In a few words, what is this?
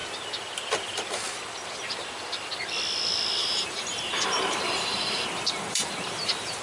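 birds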